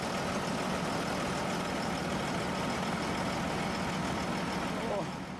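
Tractor engine idling steadily, dropping away shortly before the end.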